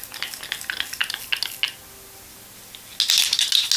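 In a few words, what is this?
handling noise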